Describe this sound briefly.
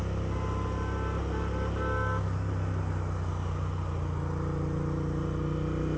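Royal Enfield Interceptor 650's parallel-twin engine running through loud aftermarket Gursewak exhausts while riding.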